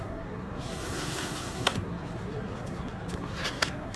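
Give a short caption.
Cardboard dauber scraping excess etching ink off an inked zinc intaglio plate: a series of irregular rasping strokes with scattered sharp clicks, the step that clears surplus ink before wiping.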